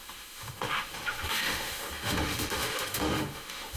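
Irregular knocks and clatters of hand tools and wooden kitchen cabinet parts being handled, with rustling of clothing, as someone works beneath a kitchen sink.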